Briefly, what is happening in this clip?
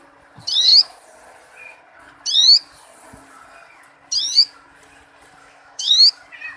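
Male olive-backed sunbird calling from its cage.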